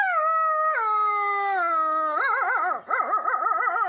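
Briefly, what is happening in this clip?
A boy imitating a dog's howl: a long high howl that steps down in pitch.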